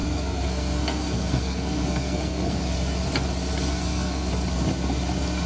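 Kobelco hydraulic excavator's diesel engine running steadily under load as it digs earth, with a couple of short sharp clicks from the working machine.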